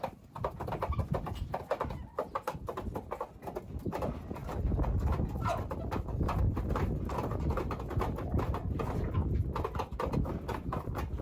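Domestic turkeys pecking feed from a trough: a rapid, uneven patter of beak knocks. From about four and a half seconds in, wind rumbles on the microphone.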